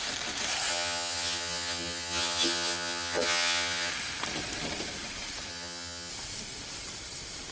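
Meat sizzling in a freshly seasoned iron paella pan over a wood fire, the sizzle slowly dying down, with a single sharp click about three seconds in.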